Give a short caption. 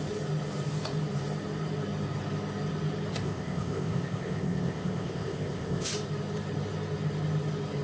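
Tomatoes sizzling in a wok over a steady low hum from the wok stove, with the metal ladle scraping and knocking against the wok several times.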